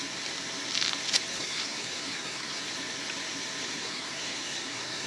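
Dodge Ram 1500 V8 pickup idling steadily as the running donor truck on jumper cables, with a few light clicks and rustles about half a second in.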